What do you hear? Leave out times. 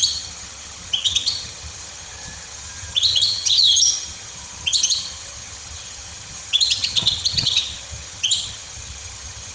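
European goldfinch calling.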